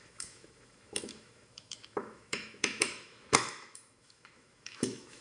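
Scattered clicks and knocks of tools and metal parts being handled on a workbench, about ten sharp taps at uneven intervals, several close together in the middle and near the end.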